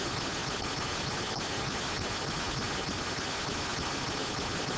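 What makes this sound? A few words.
computer keyboard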